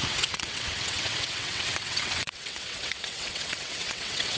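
Steady rain falling on forest foliage and leaf litter, a continuous hiss dotted with many small drop clicks. It dips briefly about halfway through.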